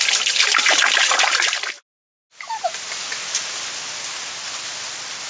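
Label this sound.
pond water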